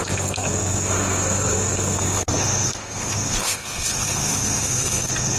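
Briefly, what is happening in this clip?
Insect chorus, a steady high-pitched drone.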